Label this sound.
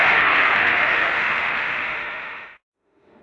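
applause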